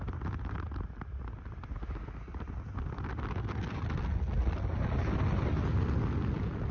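Wind buffeting the microphone over the rumble of a moving vehicle. It grows louder in the second half and falls away near the end.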